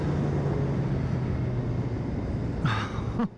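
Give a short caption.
Loud wind noise rushing around a motorcycle helmet at highway speed, over a steady drone from the Suzuki Hayabusa's inline-four engine. The wind noise stays loud even with a NOJ Quiet Rider skirt sealing the bottom of the helmet.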